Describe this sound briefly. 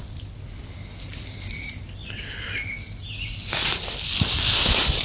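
Footsteps on dry leaves and twigs.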